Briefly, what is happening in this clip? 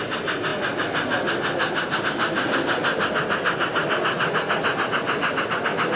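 Large-scale model train, a tank locomotive hauling loaded coal wagons, running past on the layout's track.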